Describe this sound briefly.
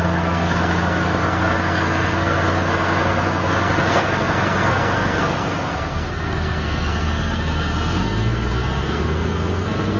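Scania 164L 580's V8 diesel with open exhaust pipes, heard from inside the cab, pulling steadily at road speed.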